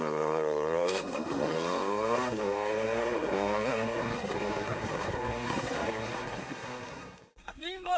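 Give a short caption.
Motorcycle engine rising and falling in pitch as the throttle opens and closes through the gears while riding, under wind noise on a helmet-mounted camera.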